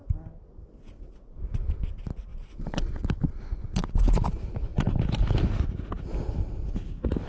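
Close-up rustling and clicking handling noises with low thumps, getting busier and louder about one and a half seconds in, with one heavy thump in the middle.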